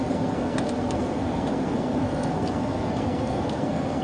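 Steady low hum of a car running while parked, heard from inside the cabin, with a few faint clicks.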